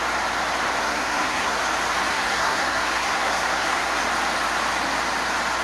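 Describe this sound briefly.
Marx toy trains running on a tinplate track layout: steady running noise of metal wheels on the rails together with the locomotives' electric motors, unchanging throughout.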